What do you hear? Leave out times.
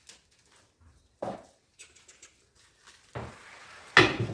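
Handling noises as a stainless steel pot of water is moved on its woven mat across a wooden table: light rustles and knocks.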